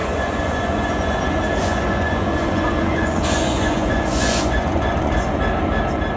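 Freightliner Class 66 diesel locomotive passing close by, its two-stroke V12 engine and wheels making a steady heavy rumble with a thin steady whine over it. Short bursts of high hiss come about one and a half seconds in and twice around three and a half to four and a half seconds in. The sound cuts off abruptly at the end.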